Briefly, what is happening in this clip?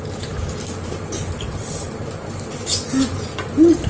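People eating by hand, chewing and smacking: a run of small, close, wet clicks.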